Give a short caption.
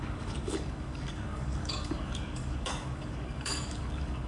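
People eating soup: metal spoons clinking against ceramic bowls.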